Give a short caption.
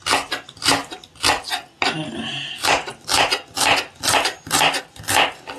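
Kitchen knife chopping shallots on a wooden cutting board.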